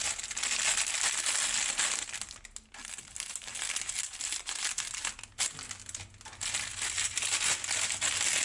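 Crinkling of a metallized plastic snack packet being handled and cut open with scissors, then a small foil toy pouch inside being pulled apart, with a couple of brief pauses.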